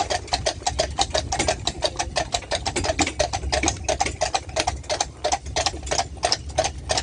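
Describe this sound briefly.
Hooves of a pair of carriage horses striking a paved road.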